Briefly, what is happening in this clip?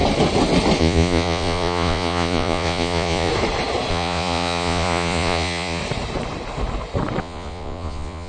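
ICF passenger coaches of an express train rolling past at speed, their wheels clattering over the rail joints.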